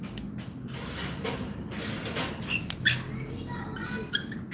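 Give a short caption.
Cockatiels in a wire cage.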